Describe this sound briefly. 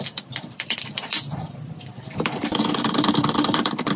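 Small workshop parts being handled: scattered sharp clicks and taps.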